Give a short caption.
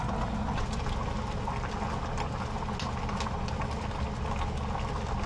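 A pot of braised flounder in spicy soy broth boiling steadily, with a few light clicks over a steady hum.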